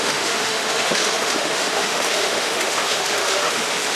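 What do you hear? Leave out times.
Many cross-country skiers' poles and skis clicking and scraping on packed snow, a dense, steady patter of small sharp clicks.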